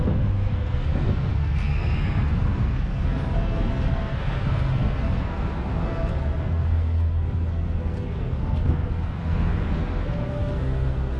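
City street traffic: vehicle engines running close by with a steady low hum over a continuous wash of street noise.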